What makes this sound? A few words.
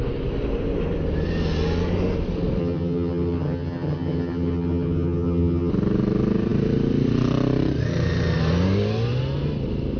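motorcycle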